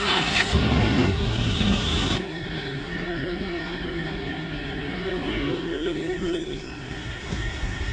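Electric power tool motor running at a steady pitch, heard in several short clips cut together, with a loud low rumble about half a second in.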